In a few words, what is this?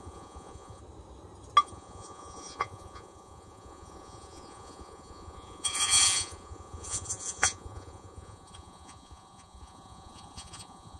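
coffee beans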